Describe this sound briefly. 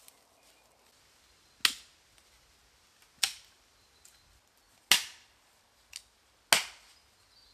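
A tool striking wood.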